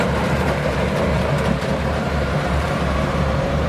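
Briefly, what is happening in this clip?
Kubota DC-95 GM combine harvester running steadily with its diesel engine and machinery going.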